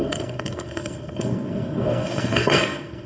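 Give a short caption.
A paper picture book being handled and laid down on a tabletop: rustling and light knocks.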